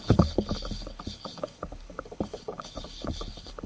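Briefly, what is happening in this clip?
Fishing reel being cranked on a kayak: a rapid run of small clicks and knocks.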